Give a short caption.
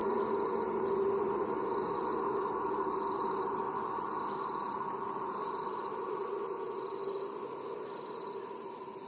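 Cricket chirping in a fast, steady pulsing trill, over a low ringing drone that slowly fades away.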